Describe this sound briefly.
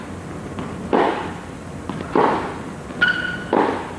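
Tennis ball struck back and forth with rackets in a fast baseline rally.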